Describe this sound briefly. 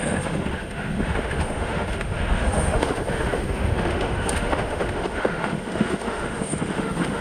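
Mountain bike running fast down a dirt singletrack: tyres rolling on the dirt and a steady rattle and clatter from the bike over the bumps.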